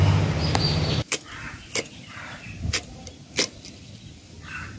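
A low steady hum cuts off suddenly about a second in. After it come several sharp, separate snaps as banana-blossom florets are broken apart by hand.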